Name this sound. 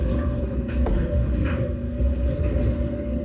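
plug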